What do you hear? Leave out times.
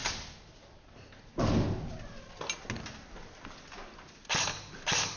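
Four sharp bangs echoing down a building corridor.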